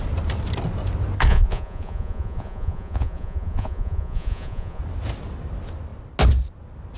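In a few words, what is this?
car door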